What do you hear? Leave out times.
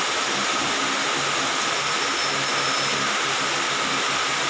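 Steady, even background noise of a hall, like fans or air conditioning running, with a faint constant high whine.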